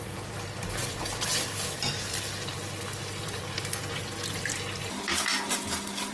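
Silicone spatula stirring and scraping thick Panang curry sauce around a pan, with a low sizzle as the sauce, which is getting dry, fries. Two sharp clicks come near the end.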